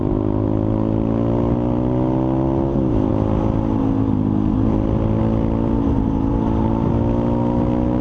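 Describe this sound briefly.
Pit bike's small single-cylinder four-stroke engine running under way, heard from on the bike. The engine note climbs and falls several times as the rider works the throttle and gears, with sharp drops in pitch at the shifts.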